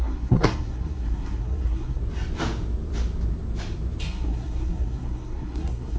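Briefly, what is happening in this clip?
A few scattered light clicks and taps.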